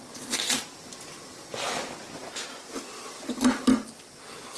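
Workbench handling noise as the cast-iron grinding arbor is taken apart: light rustling of newspaper and small clicks of tools and parts, with two sharp knocks a little past halfway.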